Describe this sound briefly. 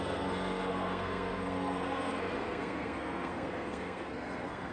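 Coast guard helicopter flying away: a steady low drone of rotor and engines that fades steadily as it moves off.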